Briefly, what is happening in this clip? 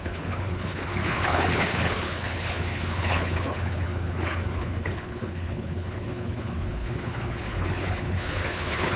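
Demolition excavator tearing into a brick building, with debris crunching and rattling.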